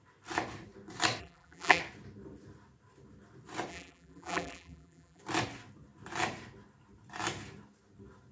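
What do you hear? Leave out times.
Kitchen knife chopping an onion on a cutting board.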